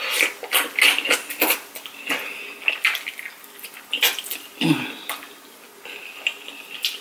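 Close-up wet mouth sounds of eating oxtail off the bone: sucking, lip-smacking and chewing, heard as a run of irregular short clicks and slurps.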